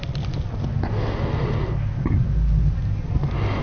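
A man breathing slowly and deeply, soft airy breaths over a low room hum, with one faint click about two seconds in.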